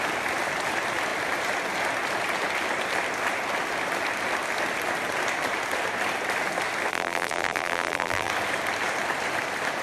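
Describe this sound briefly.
Long, steady applause from an audience, many hands clapping at once.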